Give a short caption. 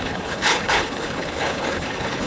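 Watercolour brush stroked over Arches watercolour paper: a series of short, faint brushing strokes at an uneven pace.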